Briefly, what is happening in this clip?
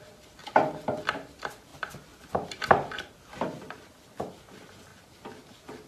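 Wood screws being turned by hand with a screwdriver through a wooden leg bracket: irregular short scraping, creaking turns as the threads bite into the wood, with brief pauses between.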